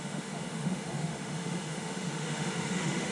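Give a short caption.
Ocean surf breaking over rocks on the shore.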